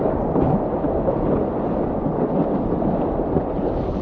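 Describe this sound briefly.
Whitewater river rapids rushing around a kayak, a dense, steady low rumble with wind buffeting the camera's microphone.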